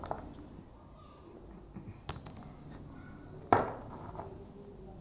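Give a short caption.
Dried areca nuts clicking and knocking against each other as a hand handles them over a heap of nuts: a few faint scattered clicks.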